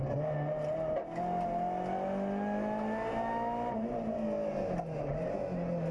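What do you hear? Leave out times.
Renault Clio Sport rally car's engine heard from inside the cabin at stage pace. The revs climb in long rising sweeps and drop sharply at each upshift, and several times fall away deeply as the car brakes and changes down for a corner before climbing again.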